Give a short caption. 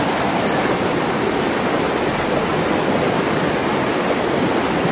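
River water rushing steadily: a dense, even wash of flowing water, broken by a few very brief dropouts.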